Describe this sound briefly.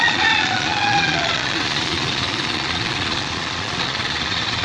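Boom truck's engine running steadily as its crane holds a suspended marble slab.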